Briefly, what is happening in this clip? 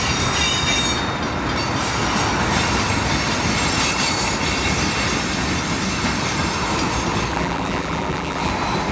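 Freight train cars rolling past with steady wheel-on-rail noise.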